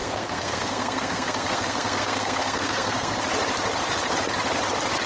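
Suzuki DR650 single-cylinder engine running while riding, under a steady rushing noise with scattered small ticks.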